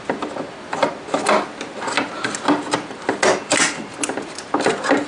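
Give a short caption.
Hands and a screwdriver working on an opened desktop computer power supply to free its cooling fan: irregular metal clicks, taps and light scraping on the sheet-metal case.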